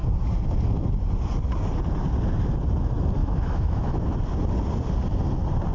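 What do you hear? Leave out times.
Pickup truck driving through mud and standing water, heard from a camera mounted on its outside: loud, steady wind buffeting on the microphone over the rush of tires and splashing mud, with a few sharp ticks.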